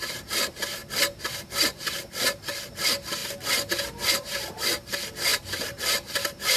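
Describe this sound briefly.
Bow saw cutting through a dry, weathered log in steady, rapid back-and-forth strokes.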